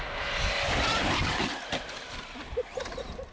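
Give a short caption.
Two RC cars, an Arrma Talion and a brushless Traxxas Slash 4x4, accelerating away at full throttle side by side.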